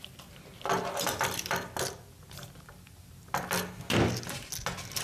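Clinks and clatter of a screwdriver and duplex electrical outlets being handled on a workbench, in two short bursts. The loudest is a knock with a short ring about three-quarters of the way through, as the screwdriver is set down on the bench.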